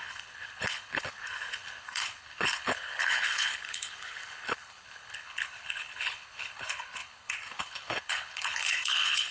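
Scattered light clicks and taps of hands handling tools and small engine parts during engine work, with a sharper click and a short flurry of taps near the end.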